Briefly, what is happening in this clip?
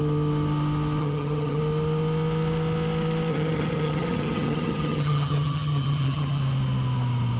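Motorcycle engine pulling at road speed.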